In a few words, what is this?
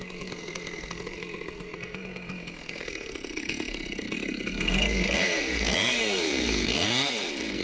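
chainsaw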